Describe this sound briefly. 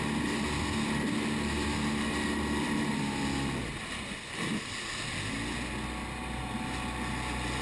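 Outboard motor of an inflatable chase boat running under way.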